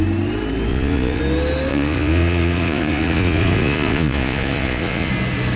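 The M271 supercharged four-cylinder engine of a 2003 Mercedes C180 Kompressor pulling the car away under load, its pitch rising steadily through the first few seconds. There is a short knock about four seconds in.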